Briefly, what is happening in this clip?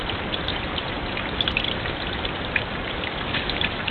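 Water trickling steadily, with many small irregular drips and splashes, heard through a trail camera's microphone.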